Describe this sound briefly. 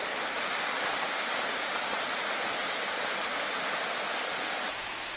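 Steady rushing of a mountain creek, with sudden jumps in level.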